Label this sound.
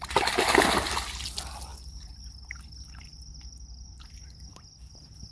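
water splash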